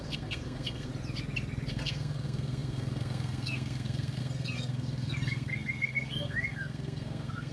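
Caged songbirds chirping and twittering, with a quick run of five or so short chirps about halfway through, over a steady low hum.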